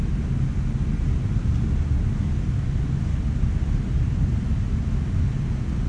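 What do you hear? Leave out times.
Steady low background rumble.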